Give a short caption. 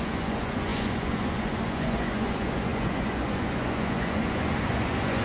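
Steady rumble and hum inside a C151B North South Line train waiting in a queue of trains.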